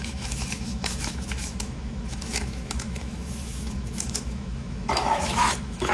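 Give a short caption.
Trading cards in rigid plastic holders being handled and set onto plastic display stands: four short scraping, rubbing sounds.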